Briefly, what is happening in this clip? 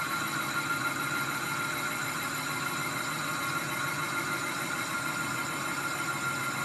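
Metal lathe boring out the inside of a BMW N54 turbocharger's cast aluminium compressor housing: the spindle runs steadily while the boring bar's cut gives a steady high-pitched squeal.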